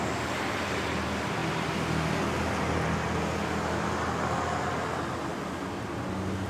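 Four-wheel-drive vehicles driving past across a bridge, their engines running steadily one after another. A new, deeper engine note comes in about six seconds in and grows louder toward the end.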